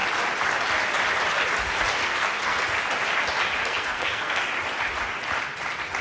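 Lecture-hall audience of students applauding: a dense, steady patter of many hands clapping that thins out near the end.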